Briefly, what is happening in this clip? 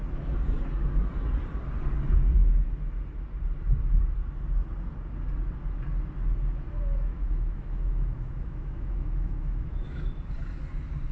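Steady low road rumble of a car driving through city traffic, swelling a little louder a couple of times.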